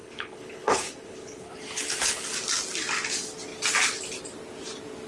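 Kittens playing on carpet and a cat bed: scattered scratchy rustles and scuffles, with one sharp knock about a second in, over a faint steady hum.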